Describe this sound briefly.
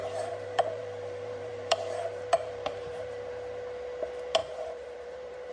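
Wooden spatula knocking and scraping against a pan while stiff choux dough is stirred and cooked, about six sharp knocks, over the steady hum of the electric cooktop.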